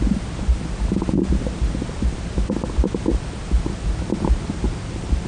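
Human stomach and intestines gurgling while digesting a meal. One longer gurgle comes about a second in, then a quick run of short bubbling pops around three seconds, and a few scattered small pops after that.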